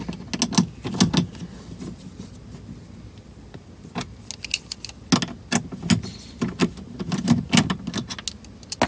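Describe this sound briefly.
A screwdriver with a 9/32 socket attachment backing out the screws of a plastic lower dash panel: scattered sharp metallic clicks and knocks, with low rustling and bumping from handling the tool and panel.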